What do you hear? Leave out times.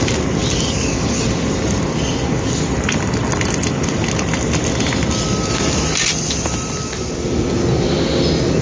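Hose water rinsing the dirty evaporator coil of an old Carrier rooftop package unit, with the rinse water pouring out of the unit and splashing onto the wet roof: a steady hiss and splash.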